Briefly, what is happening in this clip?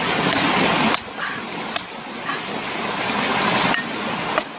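Machete chopping into the thick husk of a green coconut.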